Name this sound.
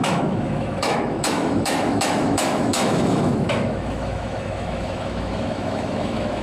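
hammer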